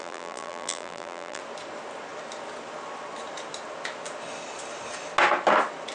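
Two-piece plastic gear block of an RC helicopter's torque-tube drive being prised apart by hand: faint scattered plastic clicks, then two sharp clicks near the end as the halves come apart.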